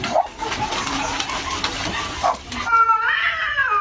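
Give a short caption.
Domestic cat yowling at another cat: two long, wavering caterwauls.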